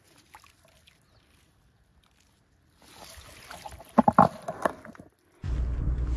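Water splashing as a small trout is released from a landing net into shallow lake water, with a few sharp splashes about three and a half to four and a half seconds in. Near the end the sound cuts abruptly to a steady low rumble of wind on the microphone.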